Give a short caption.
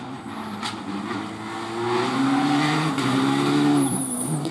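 Rally car engine revving high and dropping again and again through quick gear changes on a gravel stage.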